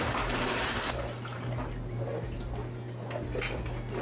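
Kitchen bowl and dish handling: a short rush of something being poured during the first second, then a few light clinks and taps.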